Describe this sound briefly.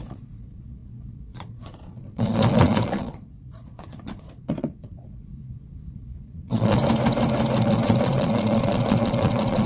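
Singer electric sewing machine straight-stitching through layered terry cloth and cotton.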